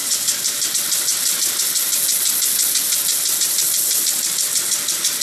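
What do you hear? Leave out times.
Impact lawn sprinkler on a garden hose ticking in a steady, even rhythm as it turns, over a faint hiss of spray.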